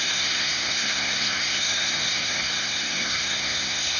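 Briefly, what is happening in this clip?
Steam blasting out under pressure from the side of a stationary live-steam miniature locomotive: a loud, steady hiss that holds throughout.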